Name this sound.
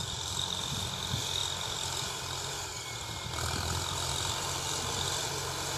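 tractor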